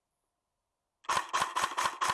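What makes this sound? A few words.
airsoft gun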